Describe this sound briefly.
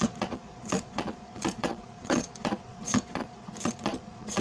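Metal wrench clicking and clinking against a bolt in quick, irregular runs as a bolt is tightened into a plastic wagon tub, with one louder knock late on, over a faint steady hum.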